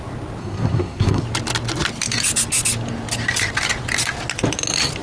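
Spray paint cans and tools handled at the painting: a close run of clicks, scrapes and short hissing sprays lasting about four seconds, with one sharp click near the end.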